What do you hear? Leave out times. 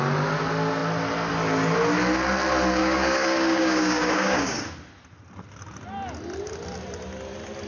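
Drag racing car engines at full throttle, very loud.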